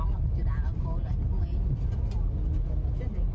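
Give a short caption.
Steady low rumble of a vehicle driving, heard from inside the cabin: engine and road noise.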